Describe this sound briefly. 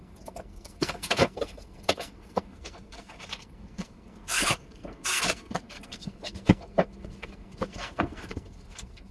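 Flat-pack furniture parts being unpacked and handled: plastic packaging rustling, and boards and metal fittings knocking and clattering, in short irregular bursts.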